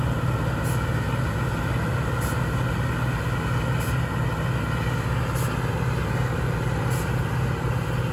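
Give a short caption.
New Holland TX68 Plus combine harvester, with its 310 hp Iveco engine, running under load as it harvests and unloads grain: a steady, even low drone.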